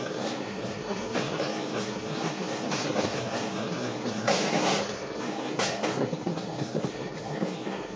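Passenger train running at speed, heard from an open coach doorway: a steady rush of wheel and rail noise with an irregular clatter of wheels over rail joints. A faint steady whine comes in over the last three seconds.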